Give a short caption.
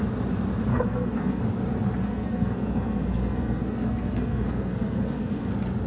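JCB backhoe loader's diesel engine running steadily under working load.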